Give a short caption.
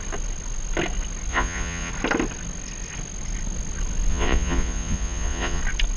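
Sea water slapping and splashing against a jet ski's hull over a low steady rumble, with scattered short knocks.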